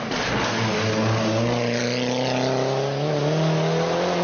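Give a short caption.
Hillclimb race car engines, one car after another, revving hard through a hairpin. The engine pitch climbs as each car accelerates and drops as it lifts off, over and over.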